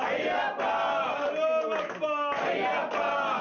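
A group of men chanting loudly together in a devotional chant, voices rising and falling in repeated phrases, with hand clapping.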